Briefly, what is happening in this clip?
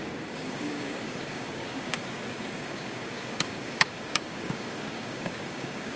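Steady hiss of rain, with scattered sharp taps and clicks.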